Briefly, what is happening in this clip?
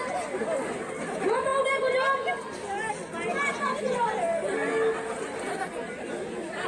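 Speech: the actors trading spoken lines over the stage microphones, with crowd chatter behind.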